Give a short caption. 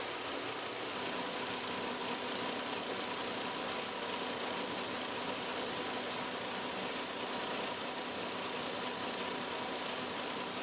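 K&T milling machine running a 5-inch face mill across the top of a steel railroad rail on a light cut of about 30 thousandths at 2.5 inches a minute. Steady cutting noise with a constant gear whine from the machine.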